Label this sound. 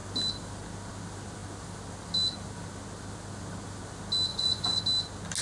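hair curler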